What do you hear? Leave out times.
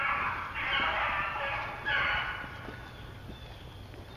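A pack of young beagles baying on a rabbit's trail, drawn-out calls that fall in pitch.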